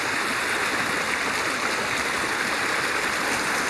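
Steady rushing of running water, as from a stream or small weir flowing past, an even noise that does not change.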